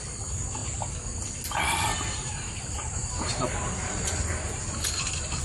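Steady high-pitched insect chorus from the surrounding vegetation, with one short, loud, breathy rasp about two seconds in and a few faint clicks.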